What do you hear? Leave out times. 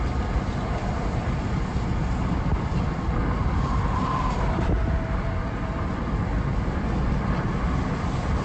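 Freight train of boxcars, hopper cars and tank cars rolling by in a steady rumble, mixed with the road noise of the car it is heard from inside.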